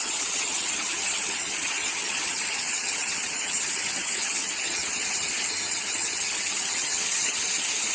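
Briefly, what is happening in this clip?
Waterfall pouring fast down a rock face and splashing onto the boulders below: a loud, steady rush of falling water that does not change.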